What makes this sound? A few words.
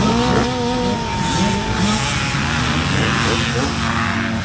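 dirt bike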